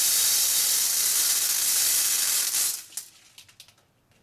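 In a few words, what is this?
BBs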